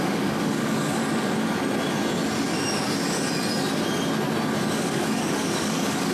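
Renfe Cercanías Civia electric commuter train, a steady low rumble with faint high-pitched squeals in the middle.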